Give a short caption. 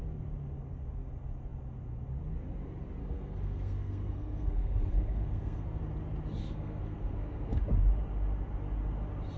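Car driving on the road: steady low engine and tyre rumble, with the engine note rising and falling several times as it speeds up and eases off.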